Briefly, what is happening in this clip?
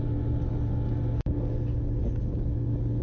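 Boat's outboard motor running steadily at speed, a constant engine drone over rushing hull and water noise.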